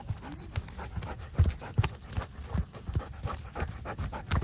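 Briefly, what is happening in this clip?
A husky-malamute cross panting as it walks on a lead, with footsteps crunching through dry leaf litter.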